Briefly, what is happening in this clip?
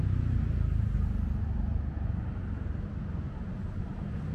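Road traffic on a city street: the steady low rumble of vehicle engines and tyres.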